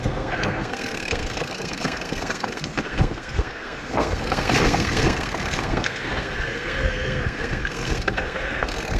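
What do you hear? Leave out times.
Mountain bike ridden over a rough trail: a continuous rattle of small knocks from the bike and tyres over stones and roots, with wind buffeting the microphone.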